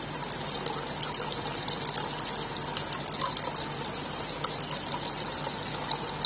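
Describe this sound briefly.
Water trickling steadily with a fine, crackly patter, over a low steady hum.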